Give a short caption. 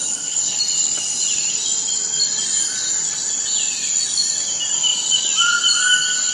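Outdoor nature ambience.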